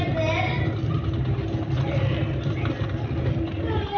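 Haier twin-tub washing machine's wash tub running: the motor and pulsator churn the soapy wash water with a steady low hum.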